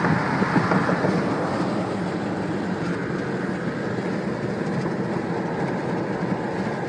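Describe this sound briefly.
Steady road and tyre noise heard inside the cabin of a vehicle driving on a highway.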